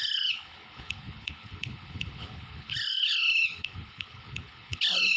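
Alexandrine parakeets squawking loudly in three bouts: two harsh calls at the start, two more about three seconds in, and a short one near the end.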